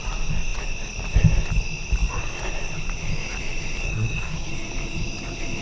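Steady night chorus of crickets, several high even tones at once, over low rumbling and thumps from a handheld camera being carried.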